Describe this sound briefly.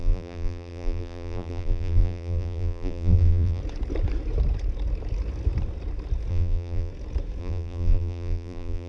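Mountain bike riding along a dry dirt trail: tyre noise and small rattles and clicks from the bike.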